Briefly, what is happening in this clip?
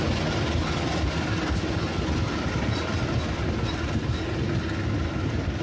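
Diesel-electric locomotive approaching and running past close alongside.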